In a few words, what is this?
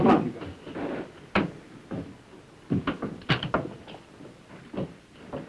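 knocks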